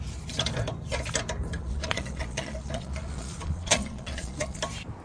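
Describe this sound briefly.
Scattered light metallic clicks and taps as an alloy wheel is hung back on a car's hub and its lug bolts are started by hand, over a low steady hum.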